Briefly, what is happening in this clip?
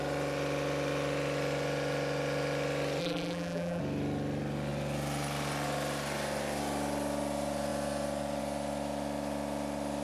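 Yanmar 3TNE82A three-cylinder diesel engine of a John Deere 3215B fairway mower running steadily.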